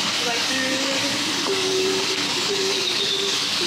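A person softly humming a slow tune of held notes that step up and down in pitch, over faint outdoor background hiss.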